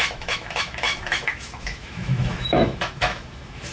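A run of light, irregular clicks and taps as small objects are handled, with one louder knock about three seconds in.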